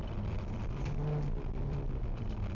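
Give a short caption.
Rally car engine heard from inside the car.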